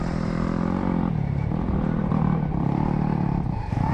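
Stark Varg electric dirt bike on the move: its motor and drivetrain whine, shifting in pitch with the throttle and easing off briefly a couple of times, over a steady low rumble of tyres and chassis on the trail.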